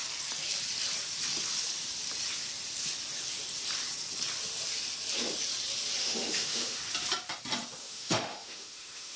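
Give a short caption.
Sambal chili paste sizzling in a frying pan as giant freshwater prawns are added and stirred through. There are a few sharp knocks against the pan over the steady sizzle.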